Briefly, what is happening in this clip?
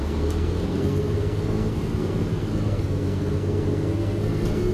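Compressed-natural-gas city bus heard from inside the cabin.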